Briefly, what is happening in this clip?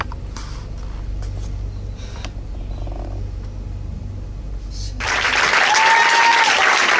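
A low steady hum with a few faint clicks.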